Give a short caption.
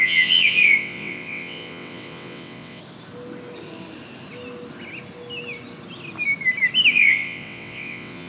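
Baltimore oriole singing.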